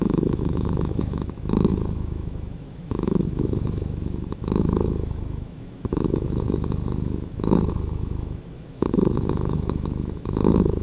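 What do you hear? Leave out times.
Domestic cat purring steadily.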